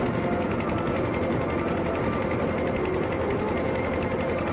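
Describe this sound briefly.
Loud, fast, unbroken drumming, like the tasha drums played at Muharram stick-fighting displays, over the din of a large crowd.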